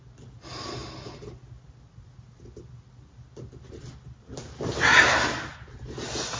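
A person breathing audibly through a slow breathing-and-movement exercise. There is a soft breath about half a second in, then a louder, longer breath about five seconds in, running straight into another.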